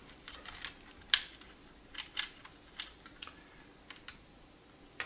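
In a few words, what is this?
plastic parts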